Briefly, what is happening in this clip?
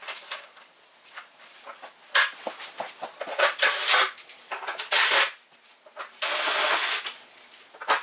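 Ryobi cordless driver running in several short runs with a steady whine, driving screws into the plastic internal mudguard, among clicks and knocks of the plastic parts being handled.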